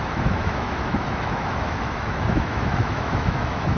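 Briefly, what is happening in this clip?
Highway traffic passing at speed, a steady rushing noise of tyres and engines, with wind buffeting the phone's microphone in uneven low gusts.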